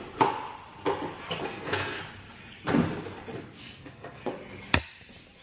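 A series of knocks and thumps, roughly a second apart, from objects being handled and set down, with a sharp click near the end.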